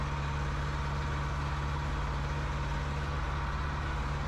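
Zetor 7245 tractor's four-cylinder diesel engine running steadily at full throttle under load, pulling a wheat trailer, heard from inside the cab.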